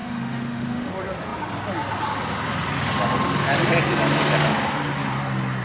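A motor vehicle passing on the nearby road, its noise swelling to a peak about three and a half seconds in and then easing, over background voices.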